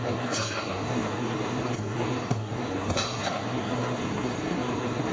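Metal tools striking the steel bearing housing parts of a centrifugal ballast pump being dismantled: several sharp metallic strikes over a loud, steady workshop noise.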